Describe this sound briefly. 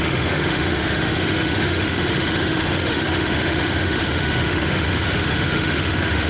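Small stationary engine driving a livestock feed mixer, running steadily as the mixer's ribbon paddles turn through a load of feed.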